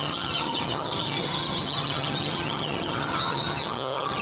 Early Morning on Lock Awe, UK - Black Islands
8 May 2022, 05:30